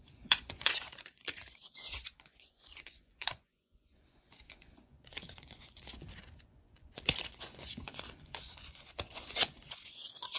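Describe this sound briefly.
Thin paper leaflet from a Yowie collectible being crinkled, torn and unrolled by hand.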